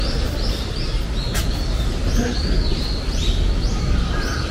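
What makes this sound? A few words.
bird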